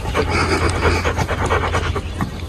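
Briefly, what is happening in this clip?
A dog panting faintly and rhythmically.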